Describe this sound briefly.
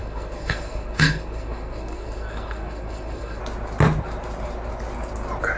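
A metal spoon knocking against a ceramic bowl while stirring marinara sauce and mozzarella: about eight sharp, irregular clinks.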